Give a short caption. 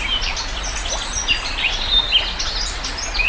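Many birds singing and chirping at once, a busy spring woodland chorus of short high calls and trills over a steady background hiss.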